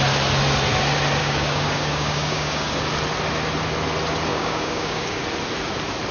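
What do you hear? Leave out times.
A steady rushing outdoor noise.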